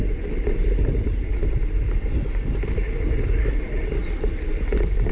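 Mountain bike riding over a rough dirt trail, heard through a camera mounted on the handlebar stem: a steady low rumble of tyres and frame vibration, with wind on the microphone and a few knocks from the rough ground.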